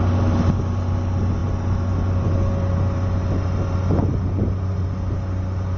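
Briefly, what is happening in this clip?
Komatsu PC200LC-8 excavator's diesel engine running steadily under hydraulic load as the boom and arm are raised and lowered, with a couple of brief knocks from the working gear.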